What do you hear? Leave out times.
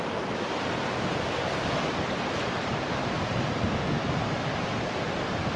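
Sea surf breaking and washing over a rocky shore as a steady rush.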